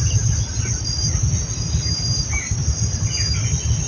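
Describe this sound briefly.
Steady high-pitched insect chorus with an evenly pulsing chirp running through it, over a low rumble.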